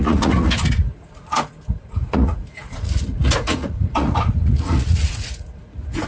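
Irregular knocks, clunks and scrapes of a removed car headlight unit being handled and set down among tools.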